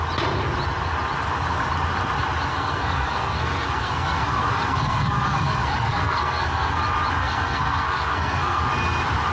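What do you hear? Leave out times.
Heavy earthmoving machinery running steadily: Shantui crawler bulldozer engines and tracks working with dump trucks nearby, with a few sharp knocks.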